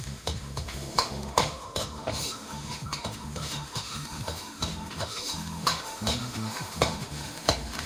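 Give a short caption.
Vegetables and prawns sizzling in oil in a hot steel wok as they are stir-fried, with a slotted metal spoon scraping and clinking against the wok many times.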